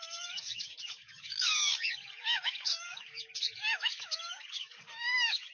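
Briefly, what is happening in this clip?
Rose-ringed parakeet calling.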